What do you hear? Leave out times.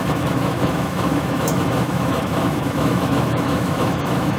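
A steady machine hum throughout.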